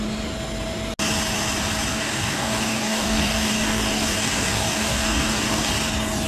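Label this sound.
hot air gun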